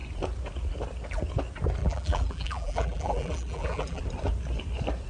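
A person chewing a mouthful of fried tofu soaked in tteokbokki sauce, close to the microphone: a run of irregular small mouth clicks and smacks.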